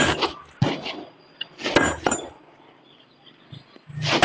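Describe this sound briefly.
Sledgehammer blows on a large rock as it is being split by hand.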